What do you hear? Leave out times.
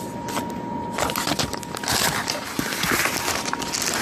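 Irregular crinkling and rustling handling noises with scattered clicks and two sharp knocks, from kitchen work with the peeled potatoes, over a faint steady whine.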